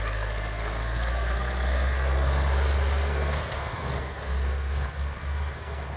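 Farm tractor's diesel engine running with a deep, uneven rumble as the tractor pulls a snow-clearing implement across the yard.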